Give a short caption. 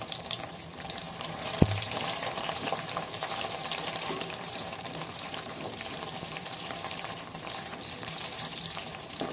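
Okra pieces frying in hot sesame oil in a clay pot: a steady sizzle with fine crackling as they are stirred with a wooden spatula.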